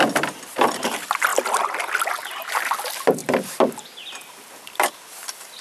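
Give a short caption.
Water splashing and lapping against a small boat's hull in irregular bursts as it is paddled, with a few sharp knocks now and then.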